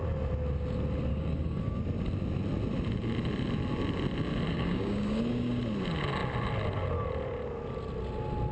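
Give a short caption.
Radio-controlled DHC Beaver model plane's motor and propeller running in flight, heard from on board, its pitch dropping sharply and climbing back several times as the throttle changes. Steady wind rush over the microphone throughout.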